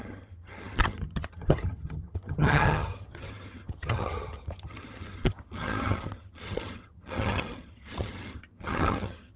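Heavy breathing of a hiker climbing a steep slope, a hard breath about once a second, with a few footsteps crunching on loose rock.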